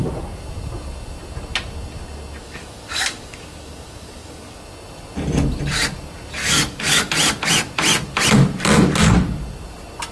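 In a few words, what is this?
drill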